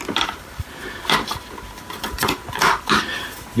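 Plastic parts of a Stokke Xplory stroller's handle mechanism clicking and knocking as they are fitted together by hand: a handful of sharp, irregularly spaced clicks.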